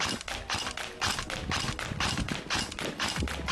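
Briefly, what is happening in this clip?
G&G GKM airsoft electric gun (AEG with electric blowback) firing in semi-automatic.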